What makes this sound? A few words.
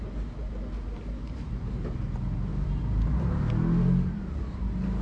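vehicle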